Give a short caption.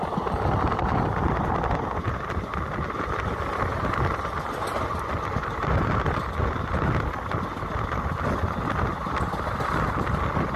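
Passenger train running at speed, heard from an open coach door: steady rumble of wheels on rail, with wind buffeting the microphone.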